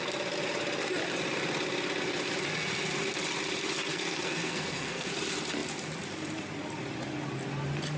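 A car driving past close by, engine running steadily, with the rush of its passing loudest about four seconds in.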